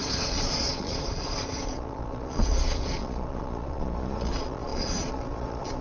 Sound effects > Objects / House appliances
A toy robot being wounded up and then it walks.